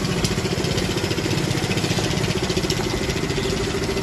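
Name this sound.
truck engine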